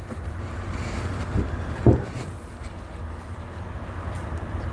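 Steel locomotive axle with its wheel and sprocket set down upright on a wooden board, giving two dull knocks about a second and a half and two seconds in, the second the louder, over a steady low hum.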